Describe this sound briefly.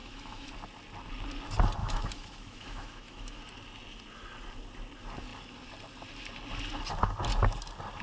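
Mountain bike rolling fast down a dirt trail: steady tyre noise on the packed dirt, with the bike rattling over bumps and a handful of louder knocks and clatters from rough patches.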